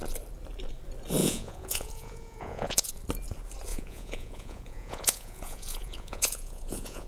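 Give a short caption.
Crunchy bites and chewing of a crusty bean-topped toast.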